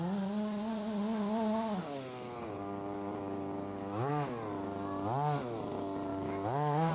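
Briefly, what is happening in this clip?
Small nitro engine of a radio-controlled buggy running throughout, revving up and falling back repeatedly as it is driven, with a steadier run between the revs.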